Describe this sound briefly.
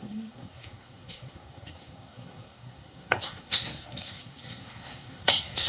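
Metal spatula scraping and knocking against a wok while stir-frying.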